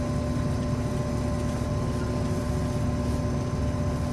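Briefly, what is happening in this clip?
John Deere 5830 self-propelled forage harvester running steadily while chopping corn, heard from inside its cab: an even mechanical drone with a constant hum.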